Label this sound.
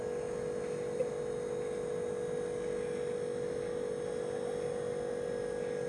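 hum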